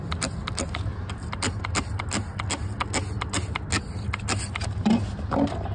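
Trigger spray bottle of soapy leak-detection solution squeezed rapidly, about five short sprays a second, onto brazed copper joints for a bubble test of the nitrogen-pressurised refrigerant lines. Two dull knocks follow near the end.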